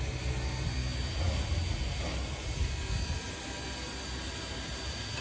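Steady low rumble of a locomotive standing and running. It eases somewhat in the middle and comes back up near the end.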